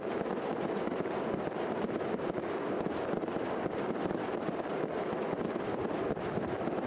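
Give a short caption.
Fireworks display: a dense, continuous mass of rapid small bangs and crackles from many bursting effects.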